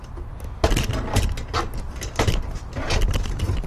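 Things being handled: a run of irregular rustles, knocks and light metallic clinks, starting about a second in.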